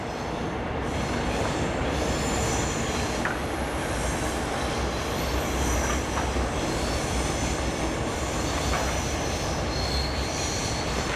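A tram running on its rails, its steel wheels squealing on the track in several high, wavering tones over a low rumble.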